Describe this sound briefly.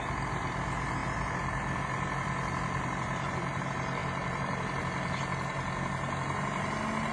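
Heavy diesel engine of a mobile crane running steadily.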